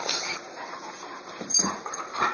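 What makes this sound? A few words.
dog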